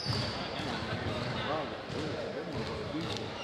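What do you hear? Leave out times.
A basketball bouncing repeatedly on an indoor court during a game, under steady spectator chatter echoing in a large gym.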